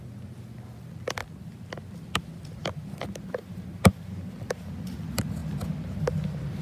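Scattered light clicks and taps of a hand-held phone camera being handled while someone walks on carpet, with one sharper click about four seconds in. A low rumble swells near the end.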